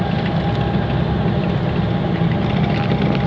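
Steady engine drone and tyre-on-road noise heard from inside a coach bus cruising on a highway, with a faint steady whine above it.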